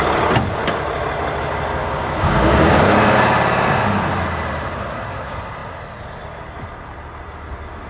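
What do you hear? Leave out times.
Volvo FH 500's 13-litre straight-six diesel idling steadily.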